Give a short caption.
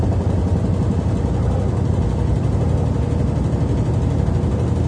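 Consul CWE13AB 13 kg top-load washing machine spinning its basket of laundry, a steady low hum.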